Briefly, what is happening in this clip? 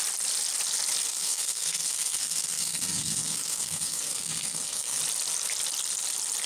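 Hot oil sizzling steadily around battered susiyam balls deep-frying in a pan, with fine crackling throughout.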